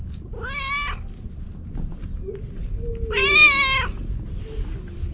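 Calico cat meowing twice, each call rising and then falling in pitch; the second, about two and a half seconds in, is longer and louder.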